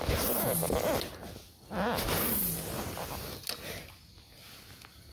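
Rustling handling noise from an angler working a fishing rod and reel in a kayak, in two bursts, with a single sharp click a little before four seconds in.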